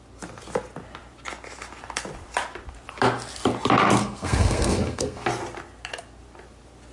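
Apple Pencil's cardboard packaging being slid open and handled on a wooden table: scattered light taps, knocks and rubs, with a louder rustle and knock about three to four seconds in.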